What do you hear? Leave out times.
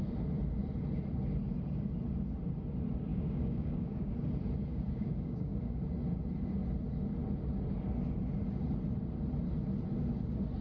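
Steady low rumble of a Tokaido Shinkansen running at speed, heard inside the passenger cabin, with faint steady whines above it.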